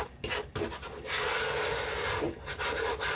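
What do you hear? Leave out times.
Handheld plastic scraper rubbed back and forth over a vinyl decal on a stretched canvas, burnishing it down, in irregular scraping strokes.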